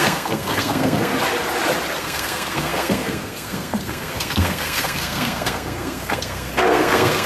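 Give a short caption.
Water-soaked cattle feed sloshing in a large round tub as it is stirred with a long wooden pole, in several surges.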